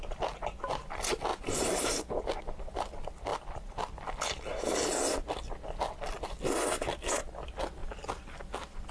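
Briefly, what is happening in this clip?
A person slurping and chewing rice noodles from beef brisket noodle soup: a steady run of quick wet chewing clicks, broken by about five longer, louder slurps spread through.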